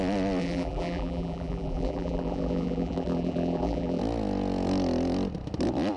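Motocross bike engine revving hard under the rider, heard close up from on the bike. The revs rise and fall with throttle and gear changes, with a sharp drop about half a second in and choppy throttle blips near the end as the bike slows.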